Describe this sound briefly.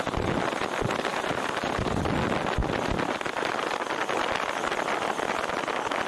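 Steady rushing road and wind noise from a moving vehicle.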